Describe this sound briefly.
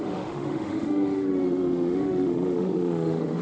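Several small underbone-engined grasstrack race motorcycles running hard together, their engines revving up and dropping back over and over as the riders accelerate and ease off through the corners and climbs.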